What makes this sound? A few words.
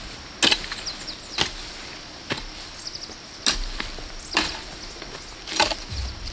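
hoe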